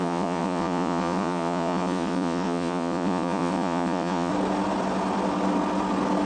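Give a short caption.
A steady machine hum at a constant pitch, unchanging throughout.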